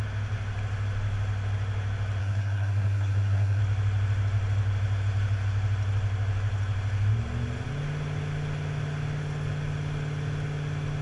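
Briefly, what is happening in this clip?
Tow vehicle's engine running under load while pulling a boat.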